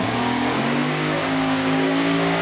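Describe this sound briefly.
Supercharged engine of a pro-mod two-wheel-drive pulling truck under full load, dragging a weight-transfer sled.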